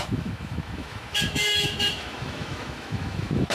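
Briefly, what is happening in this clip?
Knocks and clicks of a dot matrix printer's plastic casing being moved and handled, over a steady low rumble.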